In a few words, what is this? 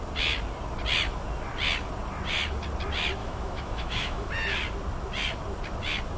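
bird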